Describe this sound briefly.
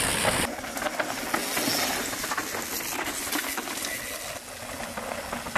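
Mountain bikes passing on a dirt and gravel trail: tyres crunching over loose stones, with sharp clicks and rattles from the bikes. The sound changes abruptly several times.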